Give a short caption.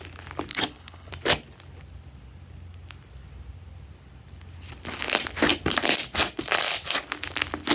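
Hands squishing, pressing and stretching glossy slime mixed with small foam beads, giving wet crackling and popping from trapped air.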